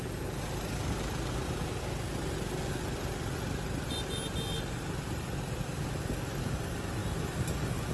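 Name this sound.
traffic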